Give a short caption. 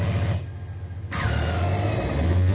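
Loud, steady distorted drone from a live band's guitar and bass amplifiers, held between songs.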